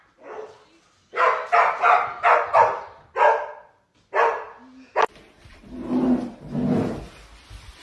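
A dog barking: a run of short barks over the first four and a half seconds, then a sharp click and quieter, lower sounds.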